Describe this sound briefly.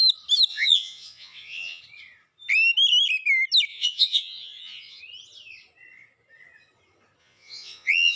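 Oriental magpie-robin singing.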